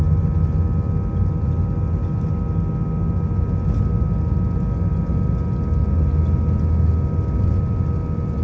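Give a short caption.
Airbus A320 jet engines heard from inside the cabin while taxiing: a steady whine of several tones over a heavy low rumble.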